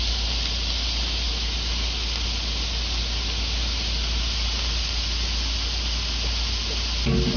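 Chopped onion sizzling in hot oil in a skillet, a steady frying hiss. Near the end a single short knock with a brief ring stands out.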